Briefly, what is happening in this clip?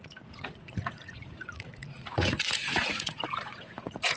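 Water slopping and dripping at a small boat.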